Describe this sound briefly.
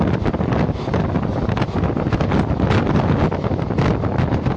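Passenger train running at speed, heard from on board: a steady, loud rumble of the moving train with wind buffeting the microphone and frequent sharp clicks throughout.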